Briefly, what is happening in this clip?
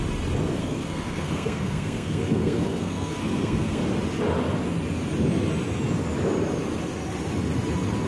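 Sawmill log infeed line running: log deck and chain conveyors moving logs, a steady mechanical din with no let-up.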